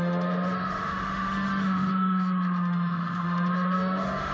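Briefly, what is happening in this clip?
Motorcycle engine running on the move, its pitch climbing and falling again and again with the throttle, with a few sudden steps in pitch where it changes gear.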